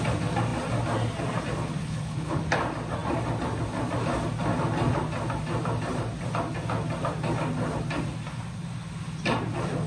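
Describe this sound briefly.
Greens sizzling as they are sautéed in a frying pan on a gas burner, a steady frying hiss with crackle over the low steady hum of a commercial kitchen extractor hood.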